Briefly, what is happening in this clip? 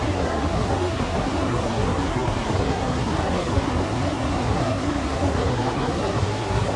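Waterfall: falling water rushing steadily, deep and full, with no letup.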